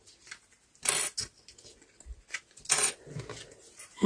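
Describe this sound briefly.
Small craft scissors snipping satin ribbon ends on card tags.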